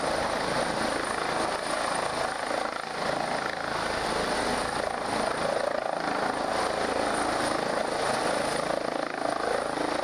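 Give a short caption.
Airbus EC135 helicopter's twin turbines and main rotor at lift-off power as it rises off the pad into a low hover. A loud, steady rotor noise with a thin high turbine whine over it.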